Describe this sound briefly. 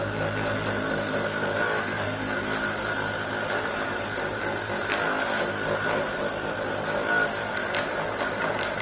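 Hypervolt percussion massage gun running steadily, its head pressed into the muscles of the back.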